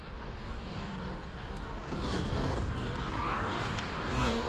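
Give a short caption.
Road traffic heard from a moving bicycle: cars passing close by, with wind rumbling on the microphone in uneven swells.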